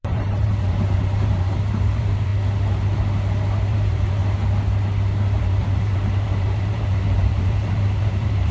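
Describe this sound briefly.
Inside a moving Great Northern electric passenger train: a steady running rumble with a strong, constant low hum.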